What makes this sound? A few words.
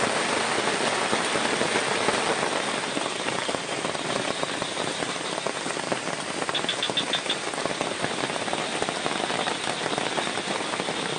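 rain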